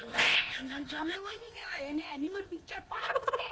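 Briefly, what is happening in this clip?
Spoken dialogue in a voice that slides up and down in pitch.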